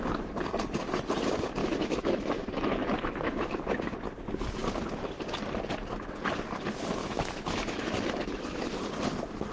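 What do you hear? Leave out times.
Mountain bike descending a rough rocky trail: tyres crunching over loose stones and rocks, with continuous rattling and clattering from the bike.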